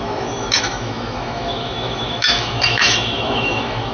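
Steel spoon clinking against a glass bowl while stirring beaten eggs: a few sharp clinks, the glass ringing briefly after them.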